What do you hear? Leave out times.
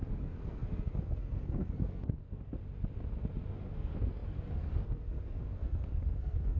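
Heavy wind noise buffeting the microphone of a camera on a moving scooter.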